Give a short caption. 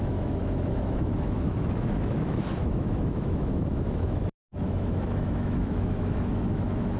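Quad bike engine running steadily at cruising speed, with wind noise on the microphone.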